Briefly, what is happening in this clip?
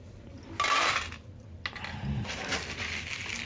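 Dry cat kibble rattling against a plastic scoop and a clear storage bin.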